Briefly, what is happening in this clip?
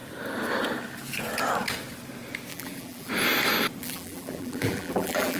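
Plastic headlight wiring connectors being handled and pushed together, with scattered small clicks and rustles of wire and two longer soft hissing sounds.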